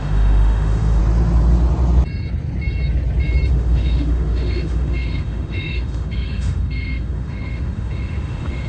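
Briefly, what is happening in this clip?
A diesel dump truck's engine rumble builds to a loud pass and drops off suddenly.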